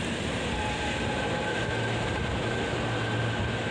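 JR Central electric commuter train moving along the platform: a steady rumble of wheels and motors with a faint, steady high whine.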